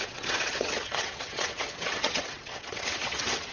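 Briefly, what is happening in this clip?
Clear plastic wrapping crinkling and rustling as it is handled and pulled off a rolled canvas.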